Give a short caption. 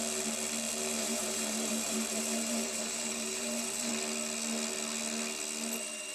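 Milling machine spindle running with a coated end mill cutting a slot in a metal bar: a steady motor hum with a cutting hiss.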